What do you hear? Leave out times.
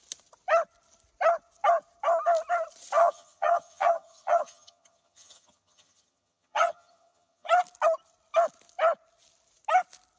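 Young beagle hound barking while trailing a rabbit by scent, in quick runs of short, clipped barks.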